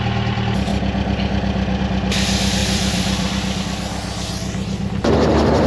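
VW Kombi engine idling with a rhythmic low pulse, and a steady hiss of air escaping at a tyre valve from about two seconds in as a tyre deflator is screwed on to let the tyre down for sand. Near the end the hiss gives way to a sudden louder rushing noise as the van drives off on the sand track.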